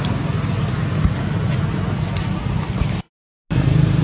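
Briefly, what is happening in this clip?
A motor vehicle's engine running steadily with a low hum, over a hiss of road noise.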